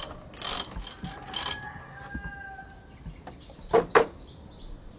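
Ratchet wrench clicking in quick strokes as it backs out a muffler mounting bolt, in three spells during the first couple of seconds, then two sharp metal clicks about four seconds in.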